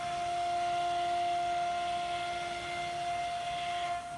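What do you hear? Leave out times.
CIMTECH linear ATC CNC router spindle spinning up with a rising whine.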